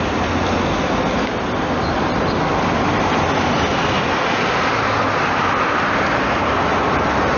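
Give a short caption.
Street traffic at an intersection.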